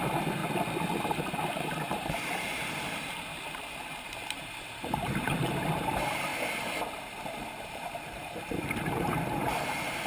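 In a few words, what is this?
scuba bubbles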